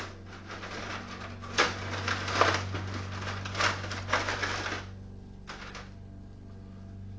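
Pieces of burnt copper wire clattering against each other and the plastic bucket as they are rummaged through: a run of light clicks and rattles that stops about four and a half seconds in, with one more a second later. A steady low hum runs underneath.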